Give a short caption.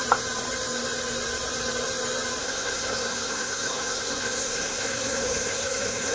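A 6-quart, 575-watt stand mixer running steadily, its motor whining with several steady tones as the dough hook kneads bread dough.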